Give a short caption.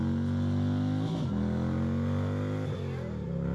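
Motorcycle engine revving hard during a burnout, held at high revs to spin the rear tyre in place. Its pitch sags and climbs back several times as the throttle is worked.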